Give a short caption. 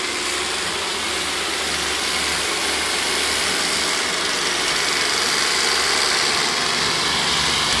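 Vorwerk Kobold VR200 robot vacuum running as it cleans a hard floor, its suction fan and brushes giving a steady whirring hiss.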